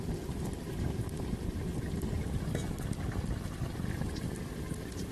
Trachoulas Beach, Gortina, Greece - Cooking with Fire
You can listen to the fire and the water boiling. We were cooking lentils..
20 August 2017